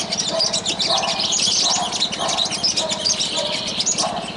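Sunbirds chirping and twittering: a steady run of rapid, high, thin notes, with a few fainter, lower short notes now and then.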